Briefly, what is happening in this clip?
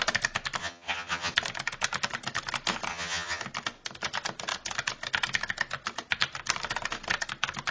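Typing on a Logitech MX Mechanical low-profile mechanical keyboard: fast runs of sharp, clacky keystrokes broken by short pauses.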